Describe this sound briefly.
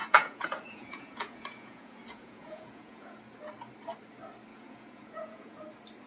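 Plastic clicks and knocks from hands handling a Usha Janome Stella electric sewing machine while opening its front bobbin compartment cover.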